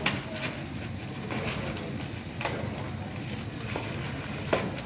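A spoon stirring food in a large aluminium cooking pot, knocking sharply against the metal a few times, over a steady low rushing noise.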